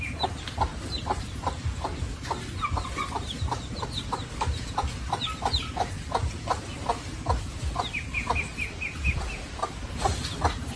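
Chickens clucking in a steady run, about three clucks a second, with higher chick-like peeps over them and a quick string of peeps near the end.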